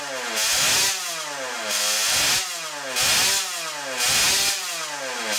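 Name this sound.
two-stroke engine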